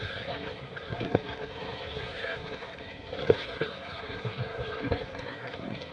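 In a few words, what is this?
ladle stirring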